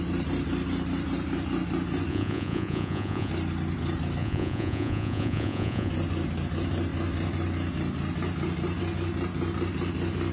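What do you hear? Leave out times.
Turbocharged Daihatsu twin-cam engine running at a steady idle.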